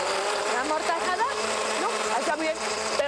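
Countertop blender running steadily, puréeing a tomato-and-chipotle salsa, then cutting off suddenly near the end.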